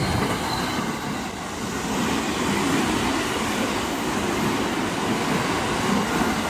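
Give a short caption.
Sunrise Express 285 series electric sleeper train running past, its wheels rolling and clicking over the rail joints.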